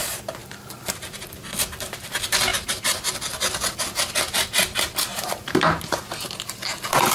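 A tape-wrapped cardboard package being cut open with a small blade: a run of quick scraping and rubbing strokes, with two louder sharp sounds near the end, about a second apart.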